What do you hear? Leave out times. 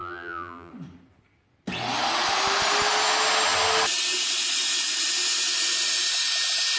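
A CNC machine's motors give a short whine that rises and falls in pitch as the gantry moves.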